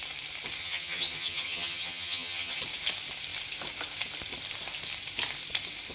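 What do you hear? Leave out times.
Finely chopped pieces sizzling in hot oil in a non-stick wok, a steady hiss dotted with many small pops and crackles.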